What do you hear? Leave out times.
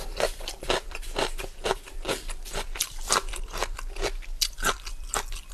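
Close-miked chewing of tobiko (flying fish roe) on crisp raw onion slices: a continuous run of sharp crunches and small crackles as the roe pops and the onion breaks between the teeth.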